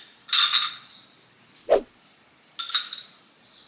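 Small metal and glass jewellery pieces clinking as they are set down on clothing: two short jingles about half a second in and near three seconds, with a soft knock in between.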